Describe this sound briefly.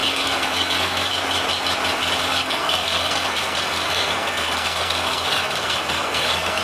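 Biogas-fuelled engine generator set running steadily: a constant low hum with a fast, even firing beat.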